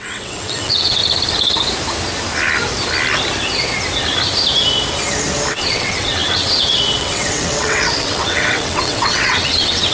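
Small birds chirping and singing in many short, scattered calls over a steady low background noise, fading in at the start.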